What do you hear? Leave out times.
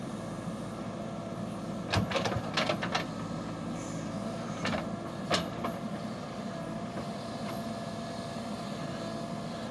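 JCB backhoe loader's diesel engine running steadily while the backhoe arm digs, with a thin steady whine and scattered sharp knocks and scrapes as the bucket works into earth and stone.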